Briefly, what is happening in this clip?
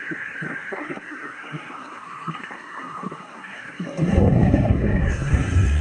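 Underwater sound picked up by a diver's camera: scattered clicks and crackles over a steady hiss.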